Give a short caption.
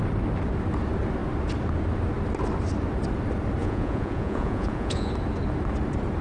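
Steady low rumble of outdoor urban background noise, with a few sharp pops of a tennis ball being struck or bouncing.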